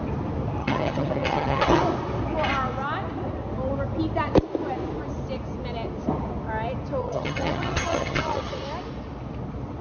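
Busy gym background: other people's voices and scattered knocks of equipment, with one sharp crack about halfway through.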